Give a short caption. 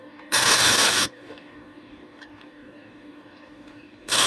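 MIG welding steel in bursts.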